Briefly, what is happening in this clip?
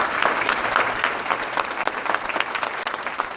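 Audience applauding.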